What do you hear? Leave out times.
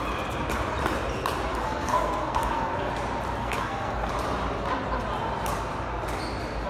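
Pickleball paddles striking a hard plastic ball during rallies: repeated sharp pops at an irregular pace, over crowd chatter.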